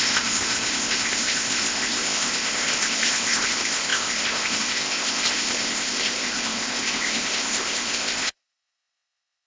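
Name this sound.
rain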